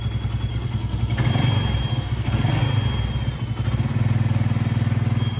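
Suzuki Raider/Satria FI 150 single-cylinder engine running, with a thin, steady, high-pitched chirping squeal like a cricket from the lower engine case. The mechanic suspects a failed water pump seal, with the pump's impeller fouled by deposits from mixed coolants.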